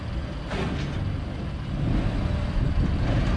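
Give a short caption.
BMW M3's twin-turbo inline-six running at low revs, rising and falling as the car creeps slowly up the steel ramps of a car-hauler trailer, with a few sharp clicks along the way.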